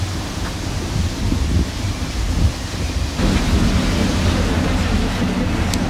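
Wind rumbling on the camera microphone, a steady low noise. About three and a half seconds in it steps up louder, with a faint low hum beneath it.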